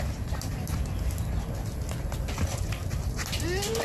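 Small hollow plastic balls clicking as they bounce and land on packed dirt, scattered light ticks over a steady low rumble. A voice calls out, rising in pitch, near the end.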